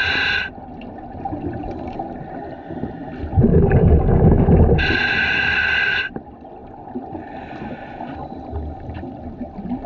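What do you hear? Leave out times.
A scuba diver breathing underwater through a regulator. Several breaths come with pauses between them, each a loud rumble of exhaled bubbles, most ending with a sharp hiss from the regulator.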